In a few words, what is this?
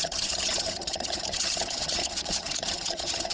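bicycle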